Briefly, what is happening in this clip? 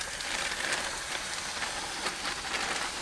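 Hot olive oil sizzling steadily on a preheated grill plancha, with fine crackles throughout.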